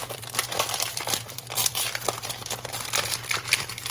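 Clear plastic packaging sleeve crinkling and crackling in the hands as a paper embellishment is slid out of it, a dense run of irregular crackles.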